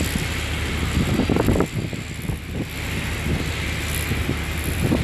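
Strong wind buffeting the microphone: a loud low rumble that rises and falls in irregular gusts.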